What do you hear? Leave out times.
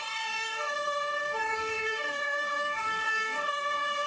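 Iveco Magirus HLF 20/16 fire engine's two-tone siren (Martinshorn) sounding loudly, alternating high and low tones in steady turn.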